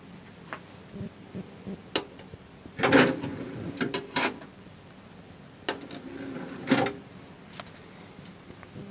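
NAD C 521BEE CD player's disc tray being worked by hand: a short mechanical whir and clatter about two and a half seconds in, a few clicks as a CD is set in the tray, and another brief whir and clunk about six and a half seconds in as the tray closes. Scattered light clicks of handling around them.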